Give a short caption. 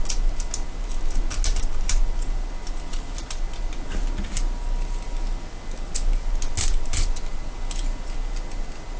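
LEGO Technic plastic parts clicking and rattling against each other as they are handled and fitted together by hand, in irregular sharp clicks.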